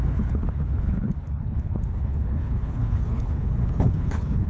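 Steady low outdoor rumble of road traffic and wind on the microphone, with a few light clicks and a sharper knock about four seconds in.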